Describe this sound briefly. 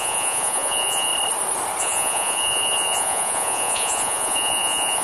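Crickets chirping.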